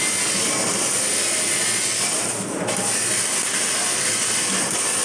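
A 2 kW CNC laser cutter cutting 3 mm mild steel: a steady high hiss of assist gas at the cutting nozzle over machine running noise. The hiss briefly drops about halfway through, then resumes.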